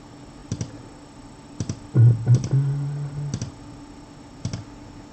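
Computer mouse clicking, single and double clicks every second or so. A short low hum from a voice comes about one and a half seconds in.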